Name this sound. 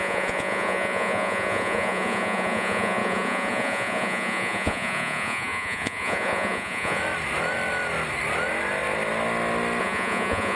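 race car engine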